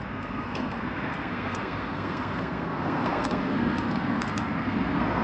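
Steady, even background rush of ambient noise with no clear engine note, and a few faint light clicks.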